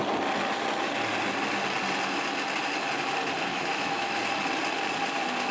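Small electric blender's grinder jar switched on and running steadily at high speed, with a constant motor whine. It is wet-grinding red bird's-eye chilies, ginger and galangal with a little water into a paste.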